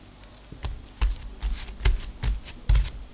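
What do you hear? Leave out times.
Hands handling a folded sheet of bread dough on a silicone baking mat.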